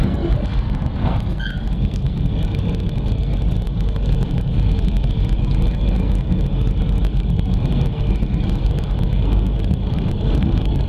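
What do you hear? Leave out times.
Running noise of a train at speed, heard from inside the passenger car: a steady, loud rumble of wheels on the track.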